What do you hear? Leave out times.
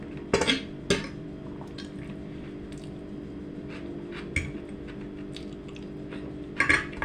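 Metal cutlery clinking and scraping against a dish while eating, in scattered short taps.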